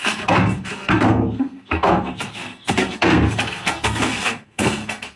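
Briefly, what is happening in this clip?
Wooden slatted gate banging and rattling over and over as an animal jumps against it, in a run of loud bangs with short pauses between them.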